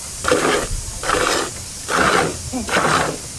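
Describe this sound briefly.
A water buffalo being hand-milked into a steel pail.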